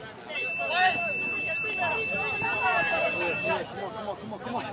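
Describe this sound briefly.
Indistinct voices of players and onlookers calling out on a soccer field.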